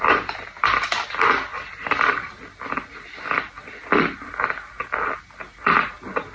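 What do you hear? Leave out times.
Close-up crunching and chewing of a pressed powder brick in the mouth.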